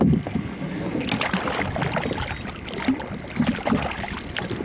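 A stringer of fish being hauled up out of the water beside a boat: water splashing and dripping off the fish, with a sharp knock against the boat near the start.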